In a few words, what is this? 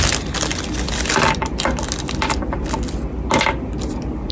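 plastic bag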